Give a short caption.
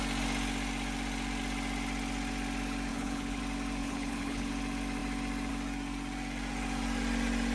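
A boat's small auxiliary engine running steadily at idle in its deck hatch.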